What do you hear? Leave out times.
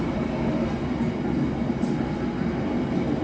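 Passenger train running along the track: the steady rumble of the carriages and wheels on the rails, heard from the rear of the train.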